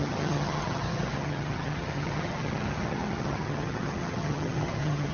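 City road traffic: cars driving past, a steady hum of engines and tyres.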